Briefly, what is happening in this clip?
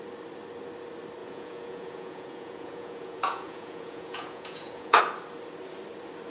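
Steady background hum.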